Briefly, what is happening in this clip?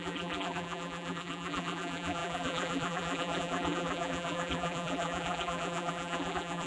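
Lonking CDM512D road roller's diesel engine running steadily at idle.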